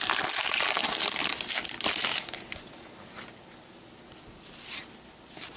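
Crinkling and tearing of a hockey card pack's wrapper as it is handled and opened, for about three seconds, then a few faint rustles.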